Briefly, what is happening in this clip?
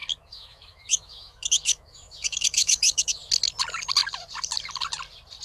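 Budgerigars chirping and warbling.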